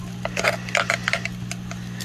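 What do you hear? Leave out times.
Painting supplies being handled at the table: a run of small clicks and taps.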